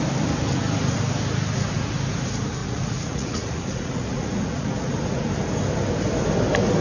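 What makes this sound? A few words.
background rumble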